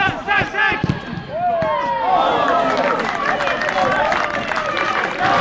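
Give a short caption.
Footballers shouting and calling to each other on the pitch.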